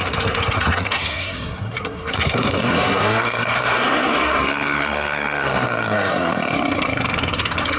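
Honda Karisma 125 cc single-cylinder four-stroke engine running on test with a newly fitted carburettor repair kit. About two seconds in it dips briefly, then its revs climb, hold and fall back over several seconds.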